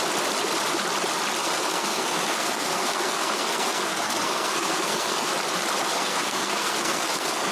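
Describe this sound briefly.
A rocky mountain stream rushing over small cascades between boulders, a steady sound of flowing, splashing water that does not change.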